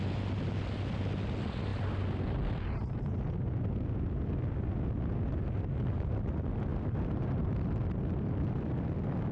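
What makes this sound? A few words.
wind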